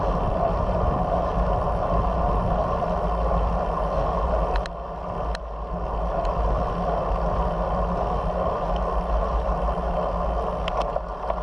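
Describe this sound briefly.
Steady wind rush and road rumble on a bicycle-mounted camera riding along at speed, with a few faint clicks and brief dips in the noise.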